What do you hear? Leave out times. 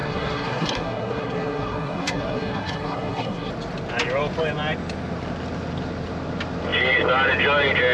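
Cabin noise of a Nissan Patrol four-wheel drive towing a camper trailer at road speed: steady engine and tyre drone.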